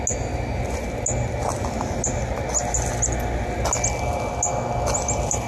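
Small songbirds calling with short, high-pitched chips about once a second, some coming in quick pairs or triples, over a low background rumble.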